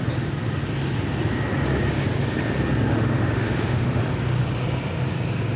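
Steady rumble of road traffic, with an engine hum and a slight swell around the middle.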